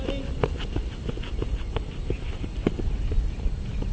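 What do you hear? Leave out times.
Open-air ambience with a steady low rumble of wind on the microphone.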